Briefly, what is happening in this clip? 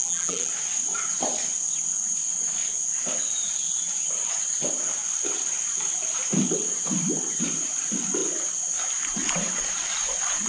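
Steady, high-pitched drone of an insect chorus.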